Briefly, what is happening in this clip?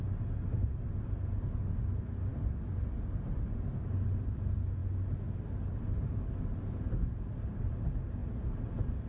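Steady low road rumble heard inside a car's cabin as it cruises at highway speed, mostly tyres on a concrete bridge deck, with engine noise.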